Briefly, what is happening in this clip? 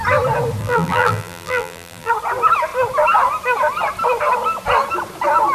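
A pack of hare-hunting scent hounds giving tongue: many overlapping baying cries.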